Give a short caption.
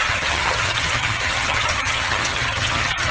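Steady trickling and lapping of swimming-pool water as a dog paddles through it.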